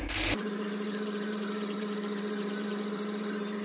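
A brief clatter, then a steady hum at one unchanging pitch that starts abruptly about half a second in and holds to the end.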